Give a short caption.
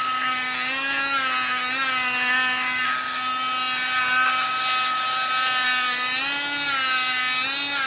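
Small USB-powered mini vacuum cleaner running: a steady motor whine whose pitch dips and wavers briefly several times.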